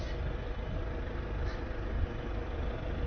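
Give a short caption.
City street traffic.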